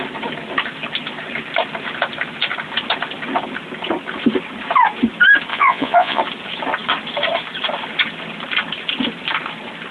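Litter of blue Amstaff bully puppies nursing: faint, irregular soft clicks of suckling and smacking. A few short high squeaks and whimpers come about four and a half to five and a half seconds in.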